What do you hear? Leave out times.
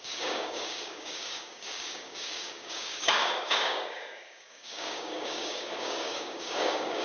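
Airless spray gun fed by a Graco X45 Extreme pump, hissing as it sprays coating in passes, cutting out in many short breaks as the trigger is let go between passes.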